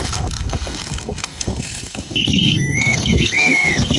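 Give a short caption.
A serrated hand digger cutting and scraping through soil, with clods knocking and crumbling.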